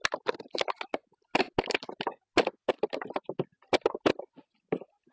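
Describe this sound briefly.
Clear plastic jar with a screw-on lid being handled: a quick, irregular string of sharp clicks, taps and crackles as the lid is unscrewed and the thin plastic flexes under his hands.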